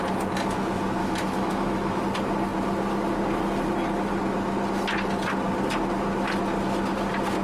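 Rally car engine idling steadily while the car stands still, heard from inside the cabin, with a few sharp clicks in the second half.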